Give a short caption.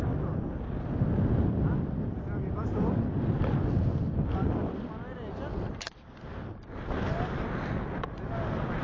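Wind rushing and buffeting over the camera's microphone as a tandem paraglider flies, loud and gusty.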